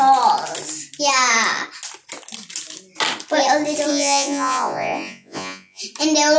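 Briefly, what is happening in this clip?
Young girls' voices talking and exclaiming, with a few short clicks and rustles of hands working slime in plastic trays in the gaps.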